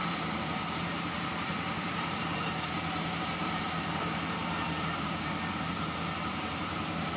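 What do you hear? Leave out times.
Sawmill band saw running steadily as jati belanda boards are ripped through it, a continuous machine drone with the cutting noise.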